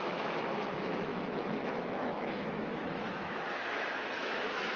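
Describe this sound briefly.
Formation of Aermacchi MB-339 jet trainers flying past, their Viper turbojets making a steady, loud jet noise.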